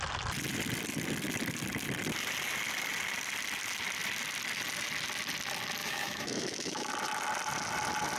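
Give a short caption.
Dozens of small plastic balls rolling and clattering down plastic marble-run chutes and rain-gutter tracks: a dense, continuous rattling rumble whose character changes abruptly several times.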